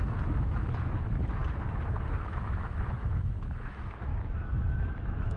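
Mountain bike descending dirt singletrack: wind buffeting the helmet-mounted microphone in a heavy rumble over the hiss of knobby tyres on dirt and stones, with the bike knocking and rattling over bumps. A brief high squeal comes about four and a half seconds in.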